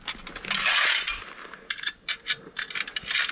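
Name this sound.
nail gun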